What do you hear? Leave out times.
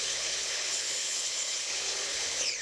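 Electric miter saw running at full speed with a steady high whine while its blade is lowered through a board for a thin trim cut.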